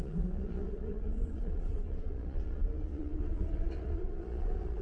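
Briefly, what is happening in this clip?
Metro train pulling away, heard from inside the car.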